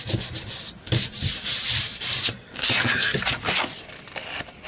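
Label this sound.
paper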